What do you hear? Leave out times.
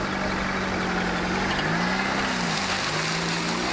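A 1991 Fiat Uno's 1.0 FIRE 8-valve four-cylinder engine running, its revs rising and falling several times as the car drives off.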